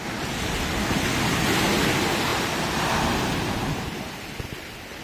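Sea waves washing onto the shore: a steady rush that swells about one and a half seconds in, then slowly dies away.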